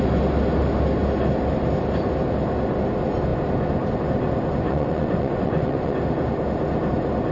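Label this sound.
diesel locomotive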